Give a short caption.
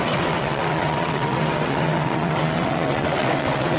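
Snack-chip production machinery running steadily, a continuous mechanical hum with a few steady low tones under an even hiss.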